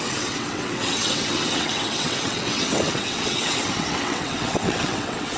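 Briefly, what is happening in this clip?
Freight train of fuel tank wagons rolling past on the rails, a steady rumble that fades gradually as it moves away.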